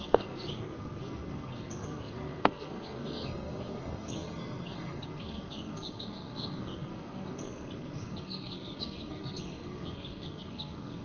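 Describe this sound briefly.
Small birds chirping in many short, high calls throughout, over steady background noise.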